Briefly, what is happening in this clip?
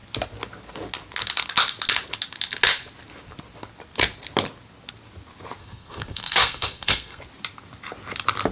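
Cooked lobster shell and meat being cracked and torn apart by hand: irregular crackling, snapping and tearing.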